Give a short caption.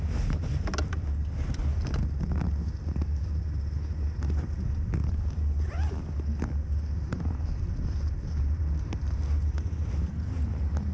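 Wind rumbling on an action camera's microphone, with rustling and soft knocks as gloved hands handle a bag and riding gear.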